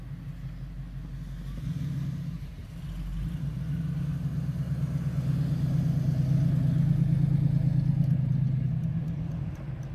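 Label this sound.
truck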